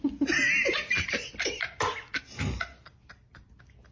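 A person laughing in a run of short bursts, dying away about three seconds in.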